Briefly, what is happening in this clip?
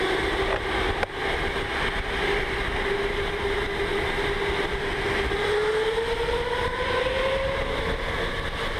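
Electric go-kart motor whining, heard from on board.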